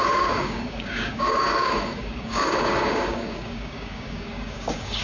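A woman imitating the wind with her breath: three breathy whooshes, each under a second long.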